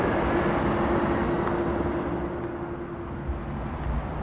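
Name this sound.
traffic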